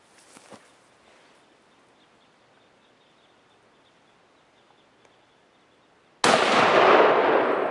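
A single hunting rifle shot about six seconds in, its echo rolling away over about three seconds. It is a follow-up shot at a wounded bull elk.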